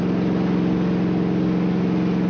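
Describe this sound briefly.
A motorboat's engine running steadily at cruising speed, a constant hum with the rush of water and wind over it as the boat travels.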